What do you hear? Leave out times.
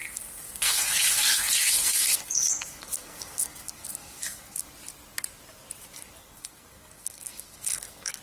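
Wet clay being pressed, patted and smoothed by hand, with scattered soft taps and clicks and occasional bird chirps.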